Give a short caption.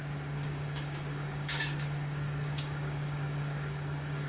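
Metal kitchen utensils and cookware clinking a handful of times.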